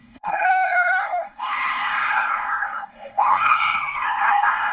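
A woman screaming in three long, high cries, with a sharp click just before the first. It is an acted scream of a woman burning to death in a staged legend.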